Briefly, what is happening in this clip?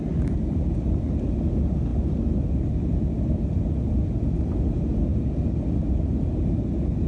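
Steady low rumble of an Airbus A320's jet engines and rushing airflow, heard inside the passenger cabin as the airliner climbs after takeoff.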